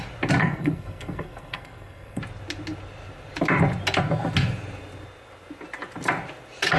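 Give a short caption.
Jeweller's rolling mill working a small platinum bar through its square-groove rolls: irregular clunks and clicks from the mill's crank and gearing, in bursts with short pauses between passes.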